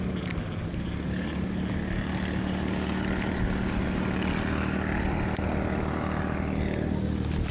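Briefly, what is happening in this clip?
A small boat's engine running steadily, its pitch wavering a little now and then.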